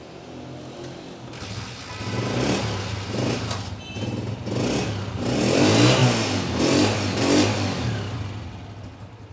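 United US125 motorcycle's single-cylinder four-stroke engine idling, then revved in a series of throttle blips through the middle before easing back toward idle. It runs cleanly, which the seller takes as the sign of an engine in good shape.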